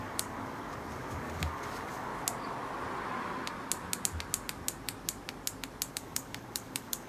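A fast, fairly even run of sharp clicks, about six or seven a second, starting about three and a half seconds in after a few scattered clicks.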